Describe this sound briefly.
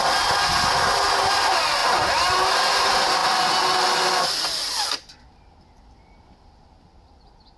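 A handheld chainsaw cutting leylandii freehand, releasing the last part of a re-saw cut in a milled slab. A few short revs come first.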